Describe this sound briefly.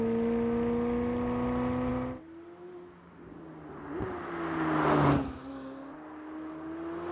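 McLaren 750S's twin-turbocharged 4.0-litre V8 accelerating hard, its note climbing and dropping back with each upshift.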